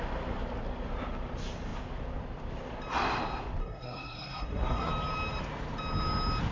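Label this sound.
backup alarm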